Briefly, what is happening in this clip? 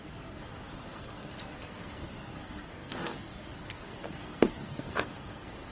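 Scattered light clicks and taps of craft tools and small paper pieces being handled on a cutting mat.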